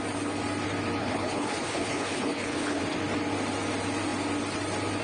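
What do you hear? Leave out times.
Shotcrete spraying machine running while it sprays concrete: a loud, steady mechanical drone and hiss with a constant hum.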